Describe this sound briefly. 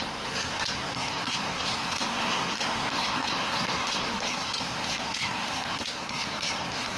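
Tarot cards being shuffled by hand.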